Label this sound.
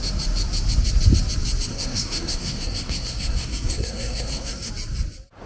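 insects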